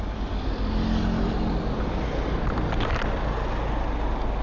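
Motorcycle engine running at low speed with steady low wind rumble on the microphone, and two short sharp clicks about three seconds in.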